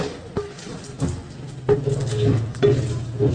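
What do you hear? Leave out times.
Wooden spatula stirring diced carrots, onion and chana dal in a non-stick kadai, scraping and knocking against the pan in irregular strokes.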